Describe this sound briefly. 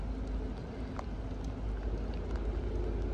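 Distant diesel shunting locomotive running steadily as it moves slowly along the tracks, its engine a low, even hum under a strong low rumble.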